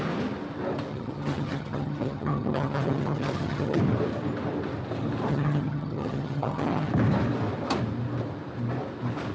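Bowling alley din: a steady low rumble of balls rolling on the lanes, with scattered knocks and clatters from balls and pins.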